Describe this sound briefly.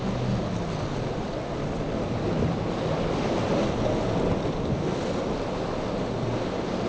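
Several outboard motors droning steadily as a boat runs through rough surf, with the hiss and crash of breaking water and wind buffeting the microphone.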